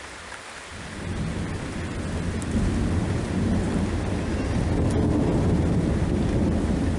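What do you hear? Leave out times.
Heavy rain hissing steadily through a thunderstorm, with several low rolls of thunder.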